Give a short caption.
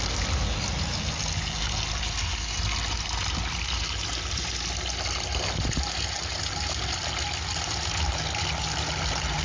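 Water from a small garden cascade fountain running steadily, trickling and splashing down stepped stone basins and falling onto gravel.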